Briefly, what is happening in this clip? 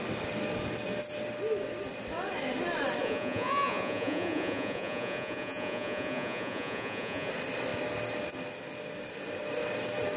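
Dyson Ball upright vacuum cleaner running steadily.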